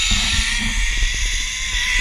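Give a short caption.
Zipline trolley pulleys running fast along a steel cable.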